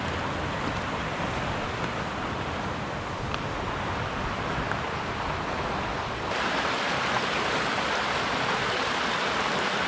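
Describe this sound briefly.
Mountain stream rushing over rocks.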